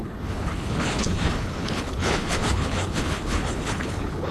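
Wind on the microphone and gentle sea water lapping, with two short sharp clicks less than a second apart.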